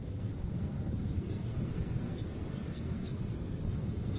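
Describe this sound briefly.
Chimes ringing in scattered, sustained tones at several pitches.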